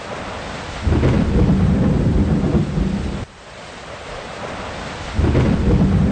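Thunderstorm: steady rain hiss with two heavy rolls of thunder, the first starting about half a second in and breaking off suddenly, the second starting near the end.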